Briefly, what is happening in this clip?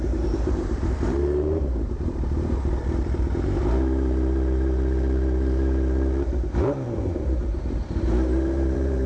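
Kawasaki Ninja H2's supercharged inline-four motorcycle engine, run loud. It is revved up and held at steady revs several times, dropping back between, with a few short sharp cracks along the way.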